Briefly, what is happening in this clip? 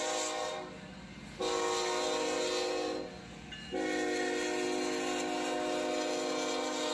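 BNSF diesel locomotive's air horn sounding the grade-crossing signal, long, long, short, long, as the train reaches the crossing, over the low rumble of the train.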